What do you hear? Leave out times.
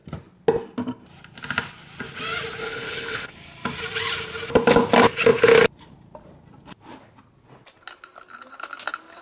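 Cordless impact driver driving a screw into a melamine router-table top.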